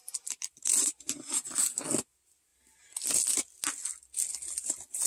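Packing tape and cardboard flaps of a shipping box being cut and torn open with a small box cutter: a series of short scraping, tearing sounds, with a pause a little before the middle.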